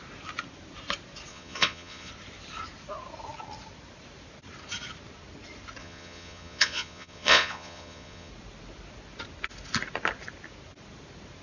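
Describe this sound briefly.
Hard plastic clicks, taps and light knocks as the parts of a toy quadcopter are handled and snapped together: propellers, prop guards and battery. The clicks come singly and in short clusters with pauses between.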